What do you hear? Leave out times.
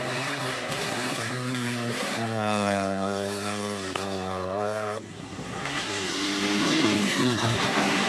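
Rally car engines revving hard and changing gear as the cars race past at speed, pitch climbing and dropping with each shift. Several passes follow one another.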